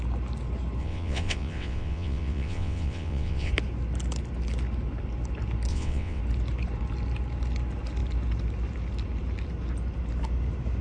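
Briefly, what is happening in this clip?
A German Shepherd chewing raw chicken bones: irregular sharp crunches and cracks, over a steady low rumble.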